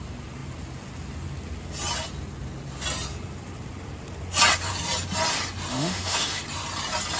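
Metal pizza peel scraping across the stone floor of a gas pizza oven: two short scrapes, then a louder run of scraping strokes from about halfway as the peel slides under the pizza. Underneath, the oven's gas burners run with a steady low hum.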